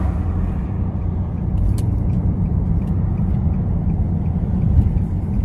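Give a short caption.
A car's engine and road noise, heard from inside the cabin as it pulls away and turns: a steady low rumble with a few faint clicks.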